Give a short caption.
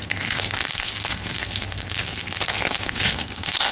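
Clear slime packed with small blue and white plastic beads being squeezed and kneaded by hand: a dense, irregular crunching and crackling as the beads press and click against each other.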